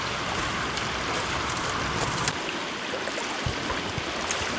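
Little Cow Creek running high and fast: a steady rushing of water.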